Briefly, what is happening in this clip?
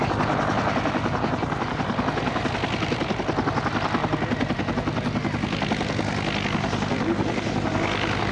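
Westland Whirlwind HAR.10 helicopter, turboshaft-powered, flying low: steady engine and rotor drone with the main rotor's rapid, even chop as it lifts from the hover and climbs away.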